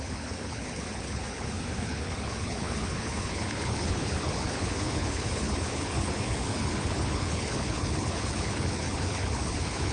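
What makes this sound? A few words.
floodwater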